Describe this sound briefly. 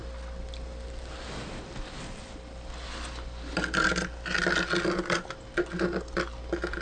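Metal spoon scraping and scooping thick frost off the walls of a freezer, in irregular bursts of crunchy scraping, over a steady low hum.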